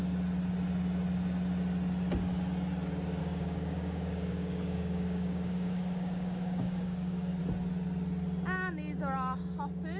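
Milking parlour's milk pump running: a loud, steady motor hum with a low drone beneath it. A short pitched call comes in near the end.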